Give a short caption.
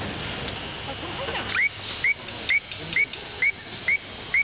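Buzzer of a pressure-proofing test machine beeping.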